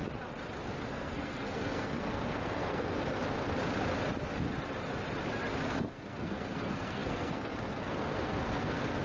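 Steady, loud rumble of heavy port machinery during a crane lift, with a brief dip about six seconds in.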